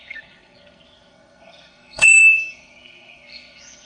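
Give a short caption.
Songbirds chirping and singing in quick runs of short high notes.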